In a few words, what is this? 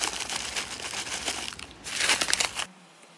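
food packaging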